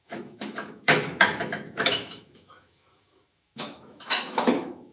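Metal clunks and scrapes as the flywheel of a vintage Ski-Doo Rotax engine is pulled off the crankshaft and set down, so the breaker points can be reached. The clatter comes in two bouts with a pause of about a second between them, and ends on a sharp knock.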